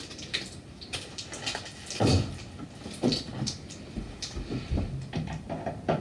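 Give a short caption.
Scattered rustles and small clicks of an artificial Christmas tree and a string of Christmas lights being handled.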